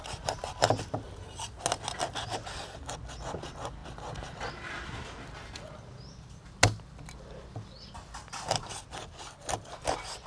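Meat cleaver slicing raw fish on a round wooden chopping block: repeated short scrapes and light knocks of the blade on the wood. One sharp, loud chop comes about six and a half seconds in.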